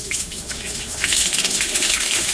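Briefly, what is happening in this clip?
Rinse water gushing out of the RV water heater's open drain hole and splashing onto the pavement as the tank is flushed of its vinegar descaling solution.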